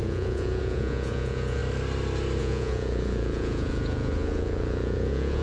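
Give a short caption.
Yamaha Grizzly 700 ATV engine running under load through mud and water, its pitch rising and falling with the throttle, with muddy water splashing.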